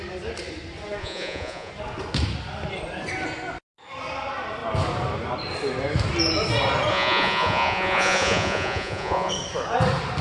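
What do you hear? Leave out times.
Volleyballs being struck and bouncing on a gym floor, sharp echoing thumps, over players' voices calling out across a large hall.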